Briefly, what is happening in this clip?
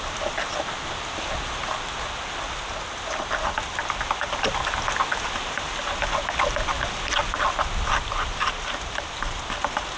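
A spoon stirring and scraping a thick spice marinade paste in a clay bowl.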